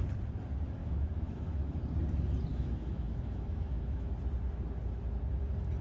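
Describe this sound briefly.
Steady low rumble of road and engine noise inside a moving road vehicle.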